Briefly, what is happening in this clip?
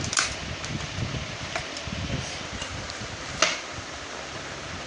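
Handling noise from the metal frame and plastic parts of a child's tricycle being fitted together: low rubbing and bumping, with about five sharp clicks and knocks.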